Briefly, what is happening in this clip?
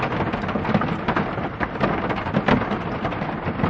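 Heavy rain falling on a Dodge Sprinter camper van, heard from inside: a steady dense hiss of rain with many separate drop hits.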